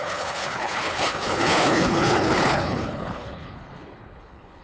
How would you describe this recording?
two Mirage fighter planes are coming and going above our heads at high speed making everything vibrate, tearing the air into these saturated sounds.